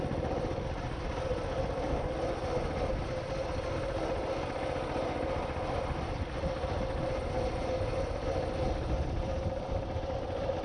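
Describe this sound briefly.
A vehicle's motor running at a steady pitch under a loud, even rush of wind on the moving camera.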